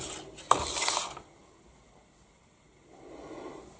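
Packaging being handled on a table: sharp clicks and a brief scraping rustle in the first second and a half as the small black gift box and cardboard box are pushed aside, then a softer, duller sound about three seconds in.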